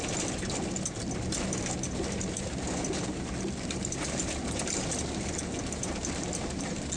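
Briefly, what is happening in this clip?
Lifted Jeep Wrangler YJ's engine running steadily at low speed, heard from inside the cab, with tyres crunching over loose stones and the vehicle rattling and knocking on a rough off-road track.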